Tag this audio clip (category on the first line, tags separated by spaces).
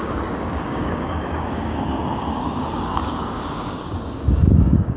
Sound effects > Vehicles
car engine vehicle